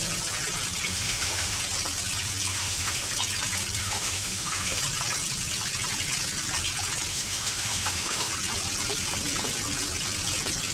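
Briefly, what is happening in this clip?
Small garden fish-pond waterfall: water pouring steadily over the rocks into the pond, with a continuous splashing trickle.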